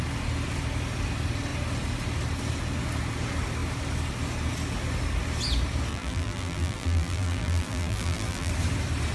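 Steady low rumble of vehicle traffic, with a single short high chirp from a small bird about five and a half seconds in.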